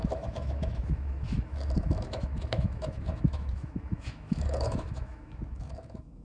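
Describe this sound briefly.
Hand-pushed carving gouge cutting and scraping into a wooden sphere, with irregular clicks and knocks of the tool against the wood.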